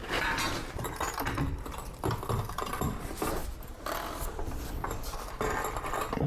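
Metal tools and suspension parts clinking, knocking and scraping in irregular clatters as the rear coil spring and shock are worked on under a Jeep Liberty.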